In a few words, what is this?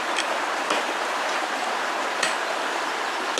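knocks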